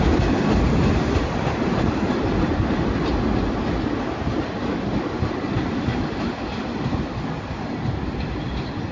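Staten Island Railway R44 electric train pulling away, its wheels clattering over the rail joints, the sound fading steadily as it recedes.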